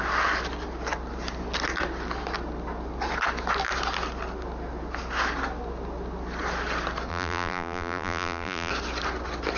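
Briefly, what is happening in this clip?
Stiff folded paper of a handmade book rustling and crackling as hands flex open and turn its triangular folded panels.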